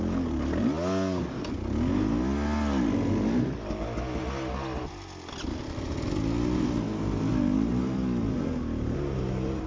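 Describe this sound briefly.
Beta 300 RR two-stroke dirt bike engine revving up and down in repeated short throttle bursts, working at low speed over rocky ledges.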